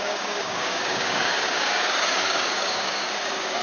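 Busy street ambience: a steady hiss of crowd and motor-traffic noise that grows a little louder in the middle.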